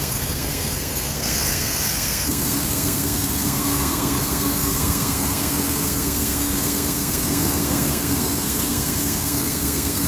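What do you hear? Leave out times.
Recirculating paddy-rice dryer running: a steady rush of blown air with a low mechanical hum.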